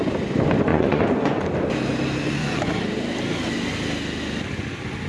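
Motorcycle engine running steadily under road noise, with a few sharp clicks about half a second in.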